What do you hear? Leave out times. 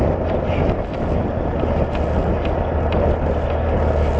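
Side-by-side UTV engine running steadily as it drives along a dirt trail.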